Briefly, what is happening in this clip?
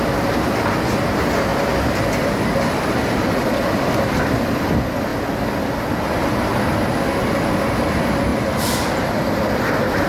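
Arjes Titan 900 diesel-hydraulic twin-shaft shredder running steadily under load, grinding through waste wood, with a few sharp cracks of wood breaking in the shafts. A wheel loader's engine runs alongside as it tips wood into the hopper.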